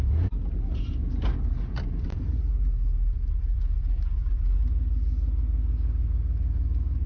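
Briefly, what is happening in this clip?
Pickup truck being driven, heard from inside the cab: a steady low engine and road rumble.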